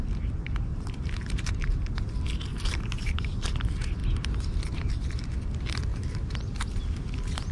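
Cats chewing and crunching their food, with many small irregular crackles and clicks. A steady low rumble runs underneath.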